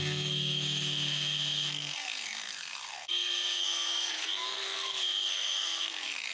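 Cordless angle grinder with an abrasive disc running against a steel fence post with a steady high whine. It winds down about two seconds in, starts again about a second later, and winds down once more near the end.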